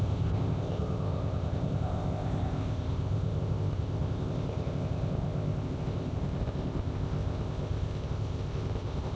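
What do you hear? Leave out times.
Ducati Monster's V-twin engine under acceleration.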